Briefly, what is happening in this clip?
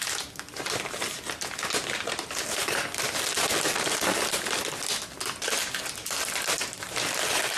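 Cellophane biscuit wrappers and a plastic zipper bag crinkling as biscuits are unwrapped by hand and dropped into the bag, in irregular bursts with short pauses.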